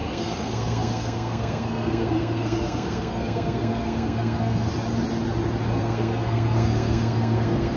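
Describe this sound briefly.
A vehicle running close by: a steady low mechanical hum with some rumbling noise.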